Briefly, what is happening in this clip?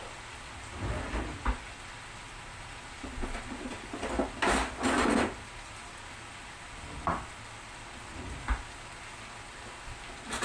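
Diced potatoes and chicken sizzling faintly in a frying pan, with about eight sharp clinks and clatters of utensils against dishes spread through.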